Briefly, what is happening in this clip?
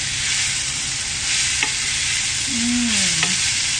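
Pounded cassava leaves and pea eggplants sizzling in a hot pan while a spatula stirs them, a steady hiss with a couple of light knocks from the stirring.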